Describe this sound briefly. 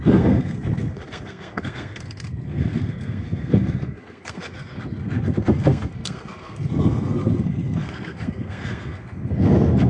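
Electric unicycle riding over a rough dirt and stone trail.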